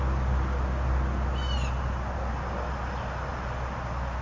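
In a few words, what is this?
wind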